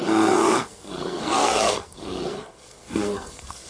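Polar bears growling: four rough, breathy growls, the first the loudest and the last one short.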